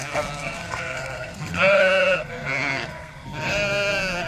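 A large flock of sheep and lambs bleating, many calls overlapping. Two loud, wavering bleats stand out about two seconds in and again near four seconds.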